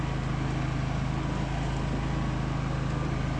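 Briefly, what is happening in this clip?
Engine of a 16 hp Simplicity lawn tractor running at a steady speed while the tractor is driven along.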